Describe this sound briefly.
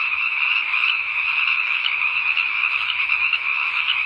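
Steady, dense chorus of calling night creatures, with no break or change.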